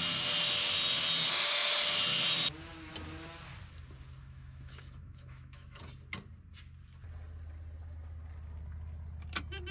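A handheld power tool runs on a combine header's knife for about three seconds and cuts off. Scattered light metal clicks and knocks of hand work on the knife sections follow. Near the end the combine's engine cranks and starts with a loud low rumble.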